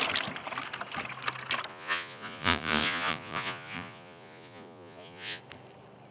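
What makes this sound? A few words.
handling noise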